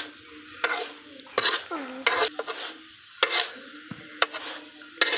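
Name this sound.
spatula on griddle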